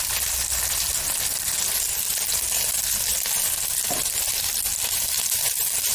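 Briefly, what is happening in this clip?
Sliced sausage sizzling steadily as it fries in hot oil in a steel pan, stirred with a wooden spatula.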